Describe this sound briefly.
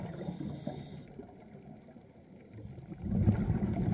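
Scuba diver breathing through a regulator, recorded underwater.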